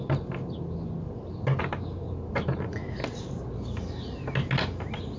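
Tarot cards handled and laid on a wooden table: a handful of short, irregular taps and clicks, the strongest about one and a half seconds in and near the end.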